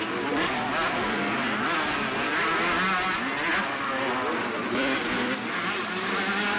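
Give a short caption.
Motocross dirt bike engines racing around a track: several engines at once, revving hard and backing off, their pitches rising and falling over one another without a break.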